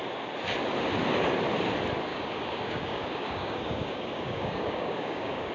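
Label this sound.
ocean waves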